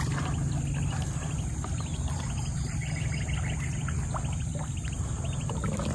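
Floodwater splashing and dripping softly as a gill net is lifted and handled in the water, a few small splashes scattered through. Faint insect chirps repeat in the background over a steady low rumble.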